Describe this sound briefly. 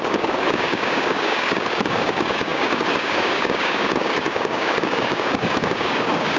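Aerial fireworks shells bursting overhead.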